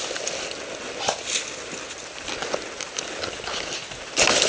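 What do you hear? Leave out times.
Dry brush and twigs rustling and crackling as someone pushes through undergrowth.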